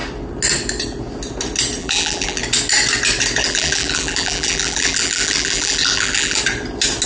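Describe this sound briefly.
Fork beating a raw egg in a small glass bowl.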